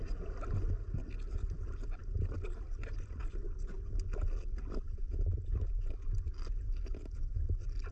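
Muffled underwater rumble of water moving against a submerged action camera's housing, with scattered clicks and crackles.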